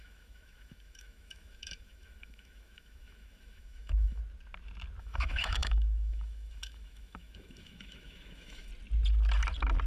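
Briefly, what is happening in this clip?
Underwater recording of a scuba diver's exhaled air.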